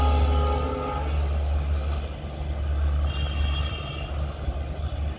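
ALCO WDG-3A diesel locomotive's deep engine rumble slowly fading as the train pulls away, with a few steady whining tones that stop after about a second. A short high chirp comes about three seconds in.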